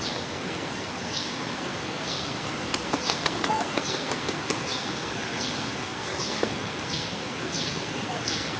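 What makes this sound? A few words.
bird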